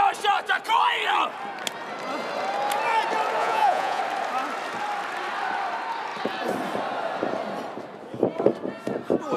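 Arena crowd noise with shouts and calls, then a quick run of thuds on the wrestling ring canvas in the last second and a half, the loudest as a wrestler misses a dropkick and lands on the mat.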